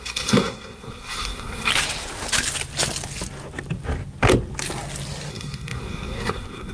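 Wooden cleanout trap door on the side of a chicken coop being handled, unlatched and swung open: soft rustling and knocking, with one sharp loud knock just before four and a half seconds in.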